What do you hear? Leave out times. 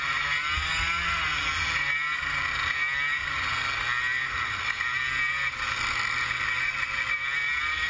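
100cc two-stroke racing kart engine at high revs, heard from on board, its pitch repeatedly climbing under throttle and dropping off into corners.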